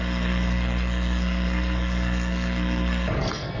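A loud, steady electrical hum or buzz with many evenly spaced overtones, of the kind mains hum makes in an audio feed. It cuts off suddenly about three seconds in.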